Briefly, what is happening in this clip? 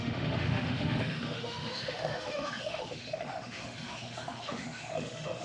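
Aquarium water running and splashing, busy and irregular.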